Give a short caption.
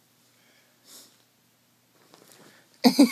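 A Ragdoll cat and a Glen of Imaal terrier puppy play-fighting on a bed.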